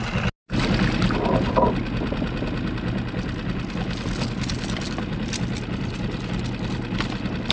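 Small outboard motor running steadily at trolling speed, a continuous low hum. The sound cuts out completely for an instant about half a second in.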